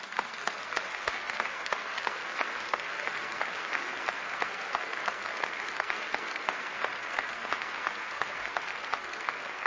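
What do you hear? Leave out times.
Large audience applauding.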